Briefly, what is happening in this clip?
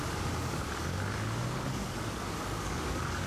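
Street traffic: car and motorbike engines passing, their note rising and falling over a steady hum of traffic.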